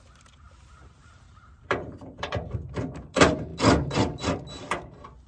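Cordless power driver run in short trigger bursts, backing out the 12 mm trunk-lid hinge bolts. It makes a string of sharp rattling bursts starting about one and a half seconds in and lasting about three seconds.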